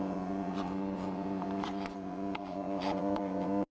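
Steady electrical mains hum: a stack of even, unchanging tones with a few faint clicks over it, cutting off suddenly just before the end.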